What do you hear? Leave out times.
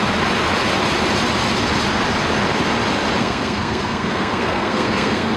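Freight train of tank cars rolling past close by: the steady, loud rumble and rattle of steel wheels on the rails.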